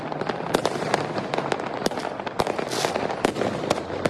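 Many fireworks going off at once across a city: a dense, irregular crackle of bangs and pops, with several sharper cracks standing out.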